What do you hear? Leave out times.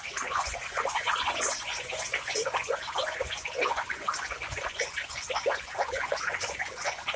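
Water trickling and splashing steadily into a fish pond, a constant run of many small quick splashes.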